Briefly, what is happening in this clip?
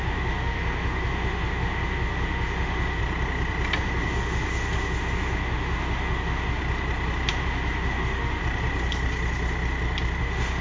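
Heavy diesel dump truck engine running steadily with a thin, steady high whine over it, while the truck backs up and tips its bed.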